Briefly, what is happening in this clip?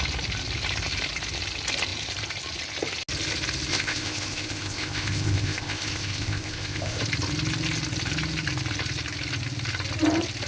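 Hot oil sizzling as noodle-wrapped pork balls deep-fry in a wok.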